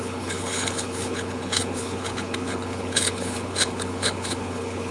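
Hand chisel paring the soft-wood heel cap of a mahogany guitar neck heel: a scatter of short, light scrapes and ticks, a few sharper ones past the middle, over a steady low hum.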